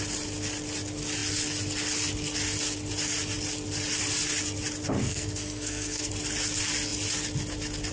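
A plastic-gloved hand tossing and pressing raw marinated chicken pieces in a dry flour coating on a glass plate: faint, repeated soft rustling and scuffing strokes. A steady low hum runs underneath, and there is one light knock about five seconds in.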